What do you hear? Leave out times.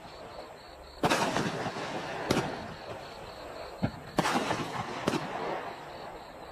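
Bright Star 'Road Rage' 72-shot consumer fireworks cake firing shot after shot.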